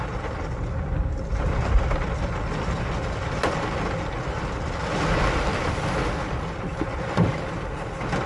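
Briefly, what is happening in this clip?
Rain falling on a car's windshield and roof, heard from inside the car.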